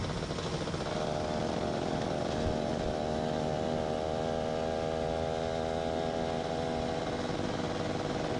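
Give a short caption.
Small motorcycle engine running steadily while riding, under constant wind rush.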